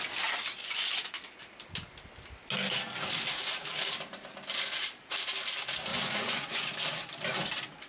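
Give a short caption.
Aluminium foil crinkling and rustling in several bursts as a hand folds and tucks it.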